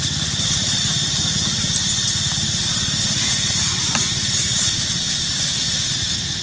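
Steady outdoor background noise: an even high-pitched hiss over a low rumble, with a faint click about two seconds in and another about four seconds in.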